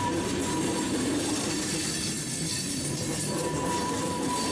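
Freight train cars rolling along the rails in a steady rumble, with a thin steady wheel squeal heard at the start and again for about a second and a half near the end.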